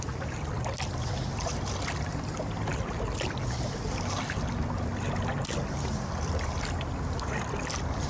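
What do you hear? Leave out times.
Kayak paddling on a river.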